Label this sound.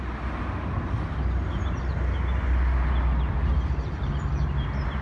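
train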